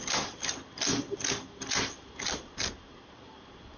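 Keys pressed on a computer keyboard: about seven separate clicks at an uneven pace, stopping about three seconds in.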